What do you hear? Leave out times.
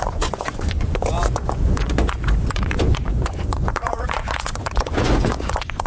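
Field rocks being tossed from a pickup bed onto a rock pile, clacking and knocking against each other and the truck bed many times in quick, irregular succession.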